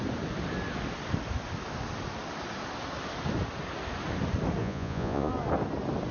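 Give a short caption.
Ocean surf breaking and washing up the beach, with wind buffeting the microphone.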